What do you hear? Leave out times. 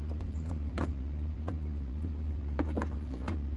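Scattered light clicks and taps of a plastic LED fog-light pod and its bracket being handled and fitted into the bumper opening, over a steady low hum.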